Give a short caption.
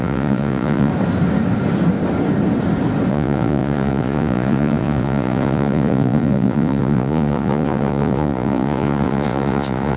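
Passenger coach of a steam-hauled train running along the track, heard from aboard: a loud, steady running noise.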